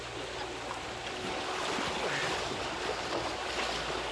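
Sea water rushing and slapping along the hull of a sailing boat under way, with wind on the microphone; two sharper splashes stand out, about two seconds and about three and a half seconds in.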